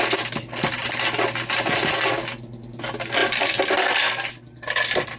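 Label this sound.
ice cubes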